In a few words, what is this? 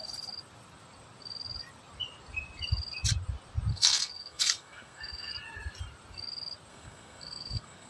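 insect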